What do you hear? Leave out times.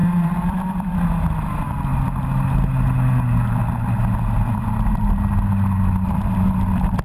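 Rotax Max Senior 125 cc two-stroke kart engine at racing speed, heard from the kart itself, its revs rising and falling over and over with the corners.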